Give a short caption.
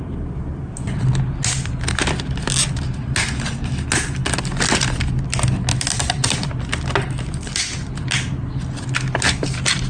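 Plastic blister packaging of mechanical lead holder pencils being handled and opened.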